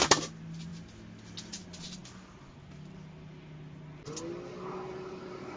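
A heavy thump as a used car tyre is set down on a wooden plank tabletop, followed by a few light knocks. A steady low mechanical hum runs underneath and is replaced about four seconds in by a higher hum that slides down in pitch and then holds steady.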